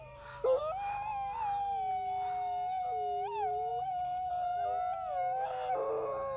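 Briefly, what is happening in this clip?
Two Canadian/Rocky Mountain gray wolves howling together in a duet. One holds a fairly steady higher note while the other's lower howl rises and falls in repeated swoops beneath it.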